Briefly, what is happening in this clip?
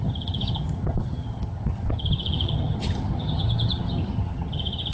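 Songbirds singing.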